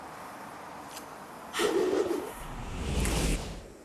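Low, steady outdoor background noise, then about two seconds in a sudden rush of noise that swells into a deep whoosh and cuts off just before the end.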